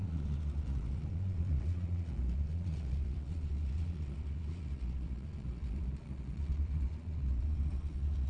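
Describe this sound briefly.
A low, steady rumble with a slightly wavering level and no clear strokes or tones.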